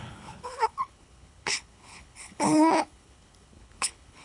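Newborn baby making two short cooing vocal sounds with a wavering pitch, a faint one about half a second in and a louder one about two and a half seconds in. The parent reads her effort as straining, as if to push something out.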